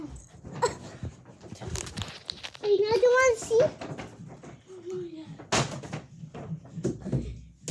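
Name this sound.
child voice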